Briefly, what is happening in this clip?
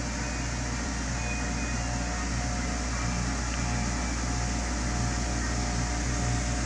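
Air hockey table's blower fan running steadily, a continuous whir with a low hum.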